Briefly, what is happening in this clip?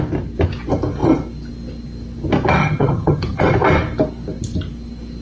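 Eating without hands: mouth biting and chewing banana straight off a plate, with irregular clicks and knocks as the plate shifts under the face. Faint steady hum behind.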